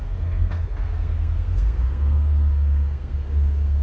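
Detroit Diesel engines of a large Hatteras motor yacht running in reverse at low speed, a steady low rumble that grows louder about halfway through as more throttle is given.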